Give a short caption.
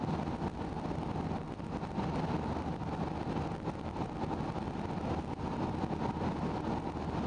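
Steady tyre, wind and engine noise of a car cruising at motorway speed, heard from inside the cabin.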